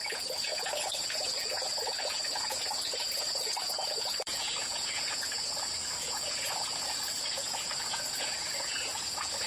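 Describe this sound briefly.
Outdoor ambience: steady high insect trilling over a light trickle of running water.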